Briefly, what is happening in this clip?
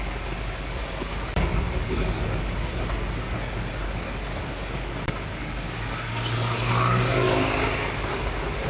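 City road traffic: a steady rumble of passing cars.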